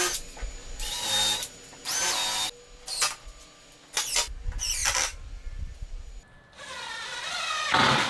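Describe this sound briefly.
DeWalt cordless drill/driver driving screws down through a plywood workbench top in a series of short runs.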